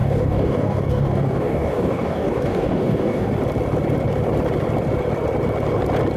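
Motorcycle engine running steadily while riding, with a constant rush of road and riding noise and no change in pace.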